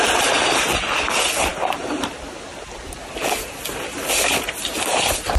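Hikers' footsteps on rough ground, irregular steps about once a second, with some rustling. A low thump comes near the end.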